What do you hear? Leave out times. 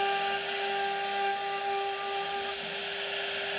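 CNC router spindle carving a relief pattern into a wooden board.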